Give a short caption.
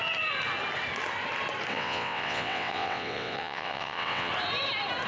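Basketball game in a large echoing hall: many short sneaker squeaks on the hardwood court, a ball bouncing, and players and spectators talking and calling out.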